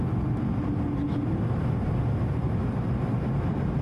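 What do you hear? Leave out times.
Steady cabin noise inside an Airbus A220-100 airliner: the Pratt & Whitney PW1500G geared turbofans and airflow make an even rumble and hiss.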